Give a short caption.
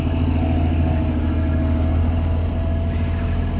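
City buses running close by with a steady low engine hum.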